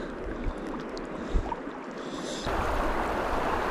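River water running: a soft rush with a few faint ticks and splashes, which about two and a half seconds in becomes a louder, fuller rush of flowing water.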